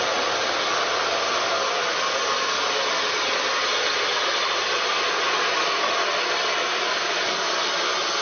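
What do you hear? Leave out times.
Narrow-gauge steam tank locomotive letting off steam: a loud, steady hiss that runs on unbroken.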